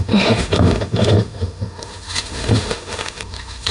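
Fingers digging pink cloud slime out of its jar: soft, irregular sticky tearing and crackling, with the sharpest snap about a second in.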